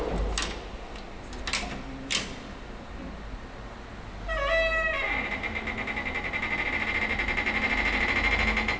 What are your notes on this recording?
while waiting for company, i performed a short solo :) with the door of a coatroom, interesting acoustics of the stairwell